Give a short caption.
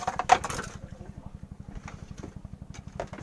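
A small engine running steadily with a fast, even low thudding.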